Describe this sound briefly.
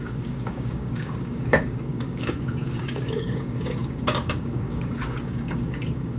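Soup scooped from a slow cooker and poured through a plastic canning funnel into glass jars: scattered clinks and knocks of the plastic scoop, funnel and glass jars, with short splashes of liquid pouring.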